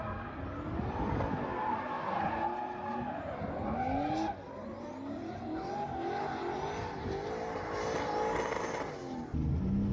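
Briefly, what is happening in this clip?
Two drift cars in tandem, their engines revving up and down at high revs with tyres squealing, heard from trackside.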